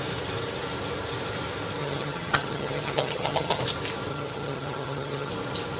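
Spatula stirring chicken and mushrooms in a wok, clicking and scraping against the pan a few times from about two to three and a half seconds in, over a steady low hiss from the pan.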